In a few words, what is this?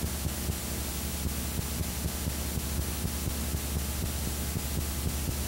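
electrical hum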